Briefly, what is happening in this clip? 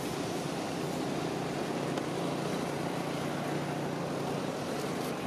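Steady drone of an engine running, even in level throughout.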